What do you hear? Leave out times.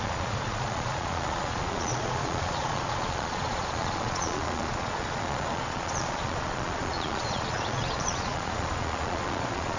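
Steady high-pitched insect chorus.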